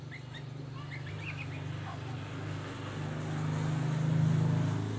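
Low engine hum of a nearby motor vehicle, swelling to its loudest about four seconds in and then easing off, with a few short bird chirps in the first second or two.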